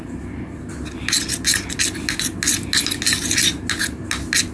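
Metal spoon stirring a thick glue-and-paint slime mixture in a glass tumbler, clinking and scraping against the glass in quick, irregular strokes from about a second in. The glue is thickening into slime as detergent water is mixed in.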